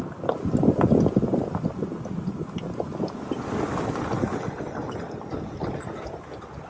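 Jeep's tyres crunching and popping over loose gravel and rocks on a dirt trail, with the vehicle's running noise and some wind on the microphone. The crunching is loudest about a second in and dies down toward the end.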